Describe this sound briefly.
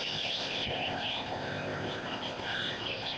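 Small birds chirping with many short, quick calls over a steady outdoor background hiss.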